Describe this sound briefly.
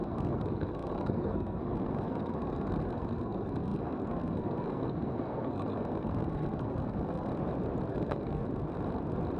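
Steady rush of wind over the microphone of a bicycle-mounted camera on a fast road-bike descent.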